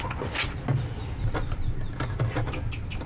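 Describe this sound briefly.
Steel hand chisel cutting out a mortise in a timber beam: irregular clicks and knocks as the edge is driven in and levers and pares the wood, with chips splitting free.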